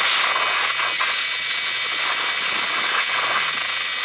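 Greenworks 1800 PSI electric pressure washer spraying a muddy dirt bike: a steady hiss of the water jet with a thin high whine running under it.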